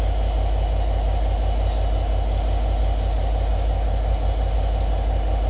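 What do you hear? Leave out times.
Class 180 diesel multiple unit's underfloor Cummins diesel engines running as the unit moves slowly.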